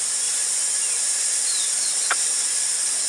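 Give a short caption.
Steady high insect chorus, like crickets.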